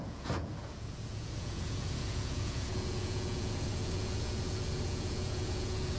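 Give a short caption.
Ka-52 helicopter's rotor and turbine noise heard inside the cockpit, running steadily.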